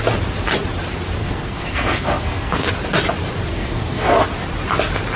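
Heavy pages of a large photobook being turned by hand: several soft paper swishes and short crisp snaps, scattered unevenly.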